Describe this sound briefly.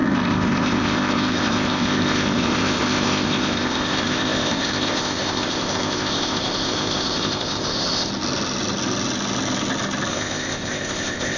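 Spindle sander running as the edge of an ash slab is sanded against the drum.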